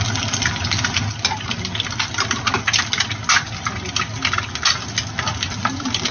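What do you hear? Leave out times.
An egg frying in hot sesame oil: a steady sizzle with frequent sharp crackles and pops of spattering oil.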